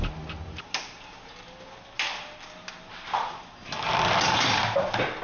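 Car lift lowering a car onto its wheels: scattered clicks and clunks, a heavier clunk about two seconds in, a faint rising whine, and a rushing hiss near the end.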